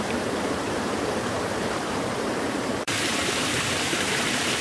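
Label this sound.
stream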